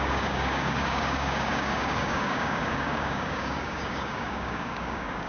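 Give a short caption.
Road traffic passing, with cars swelling and fading several times, over a steady low drone that fits the military helicopter circling overhead.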